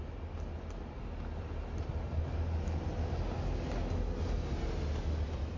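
Busy city street traffic: a steady low rumble of vehicles on the road.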